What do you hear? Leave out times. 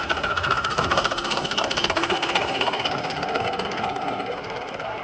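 A 7¼-inch gauge live steam Southampton Docks tank locomotive running with its train of wagons, growing louder as it nears and passes.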